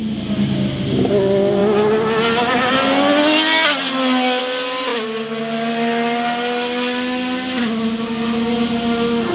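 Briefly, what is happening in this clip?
IndyCar 2.2-litre twin-turbo V6 race engine with the 2024 hybrid energy-recovery system, running at speed on track.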